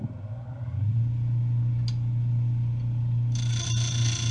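Wood lathe running with a segmented vase blank spinning, a steady low hum that settles in after about a second as it comes up to speed. About three and a half seconds in, a turning tool starts to cut the spinning wood with a higher scraping hiss.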